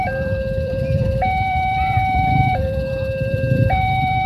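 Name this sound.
level crossing alarm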